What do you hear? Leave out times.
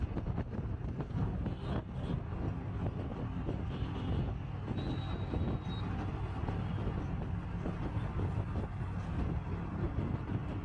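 Auto-rickshaw engine running steadily while under way, with road and traffic noise heard from inside the open cab.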